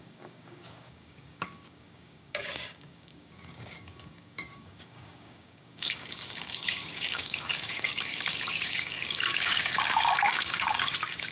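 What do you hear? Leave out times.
Cooking sounds in a stainless steel pot. First come light clicks of radish pieces being laid in.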